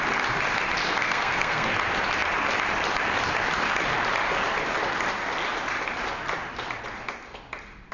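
Audience applauding in a concert hall, a dense steady clapping that thins out to a few scattered claps about six and a half seconds in and dies away near the end.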